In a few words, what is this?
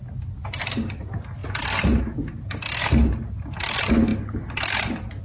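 ratchet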